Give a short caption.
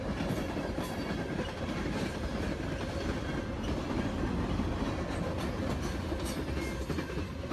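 Cars of a mixed freight train (tank cars, boxcars, covered hoppers) rolling past: steady wheel rumble with frequent clicks of wheels over the rail joints and a faint steady squeal.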